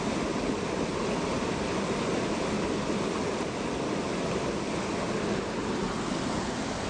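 Fast-flowing river rushing over rocks and rapids: a steady, loud rush of water.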